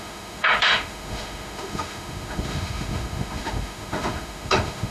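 Wire whisk beating thin cake batter in a cut-glass bowl, the wires clinking against the glass: two sharp clinks a little over half a second in, then fainter irregular taps.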